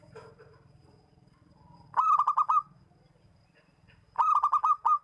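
Zebra dove (perkutut) calling: two loud bursts of quick staccato cooing notes, about five or six notes each, the first about two seconds in and the second near the end.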